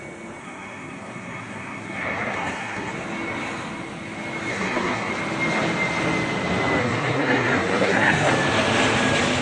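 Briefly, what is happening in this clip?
Airbus A320-family twin-jet airliner on landing approach passing low overhead.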